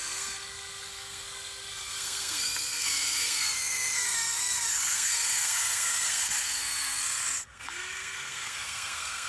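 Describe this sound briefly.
Electric motors of a radio-controlled toy excavator whining as the boom, arm and bucket move.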